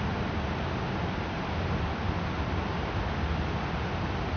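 Citroën Saxo 1.6 8V four-cylinder engine idling through its exhaust: a steady low hum under an even hiss, with no revving.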